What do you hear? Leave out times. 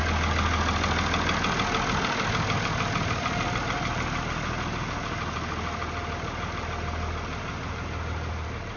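1993 Fiat F110 DT tractor's diesel engine running steadily at low speed as the tractor drives slowly.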